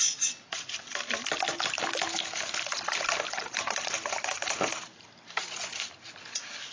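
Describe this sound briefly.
Metal spoon beating eggs into melted chocolate and butter in a steel bowl, clinking and scraping against the bowl.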